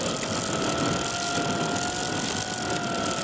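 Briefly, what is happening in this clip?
Brushless electric motor and propeller of an E-flite Apprentice S 15e RC plane in flight, heard from on board over steady wind rush.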